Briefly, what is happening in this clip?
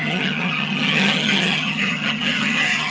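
Diesel tractor engines straining at full throttle under the pull of a tractor tug-of-war, a Farmtrac chained back to back against a Swaraj.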